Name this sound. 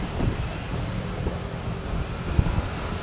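wind noise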